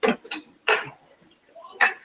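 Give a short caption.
A person drinking from a bottle close to the microphone: a handful of short, irregular gulping and clicking sounds.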